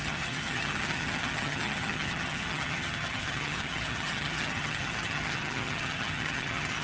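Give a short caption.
Steady rumble and hiss of a Boeing 777-300's jet engines on final approach, distant, mixed with rain.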